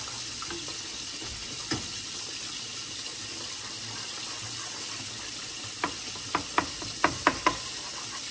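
Wooden spoon stirring a pot of melting cheese sauce, knocking against the side of the metal pot: a few single knocks, then a quick run of them near the end, over a steady hiss.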